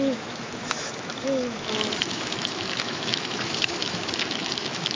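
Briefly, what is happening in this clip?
A large fish sizzling and crackling on a clay pot shard over a wood fire.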